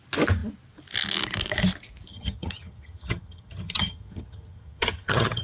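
Metal clicks, knocks and scrapes from an FX Impact M3 air rifle being handled on a table as its barrel is slid out of the action, with a longer sliding scrape about half a second in.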